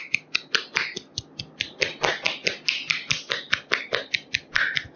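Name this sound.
massage tapping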